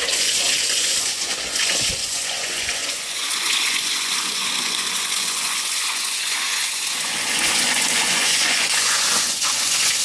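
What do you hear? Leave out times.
Garden hose spraying water onto a sturgeon in a basin.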